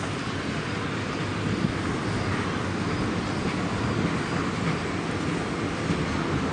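Electric trams running on street track, a steady rumble of wheels and motors mixed with road traffic, growing a little louder about one and a half seconds in.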